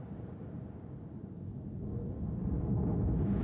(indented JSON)
{
  "title": "Ana'ana Point, Tamakautoga, Niue - Ana'ana Point Blowhole",
  "date": "2012-06-14 20:00:00",
  "latitude": "-19.09",
  "longitude": "-169.94",
  "altitude": "21",
  "timezone": "Pacific/Niue"
}